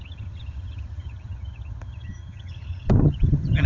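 Small birds chirping faintly in short, quick calls over a steady low outdoor rumble, with a light click about two seconds in.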